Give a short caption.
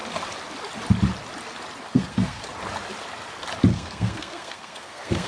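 Fast water rushing down a narrow concrete irrigation ditch around inflatable kayaks, with several short, dull knocks.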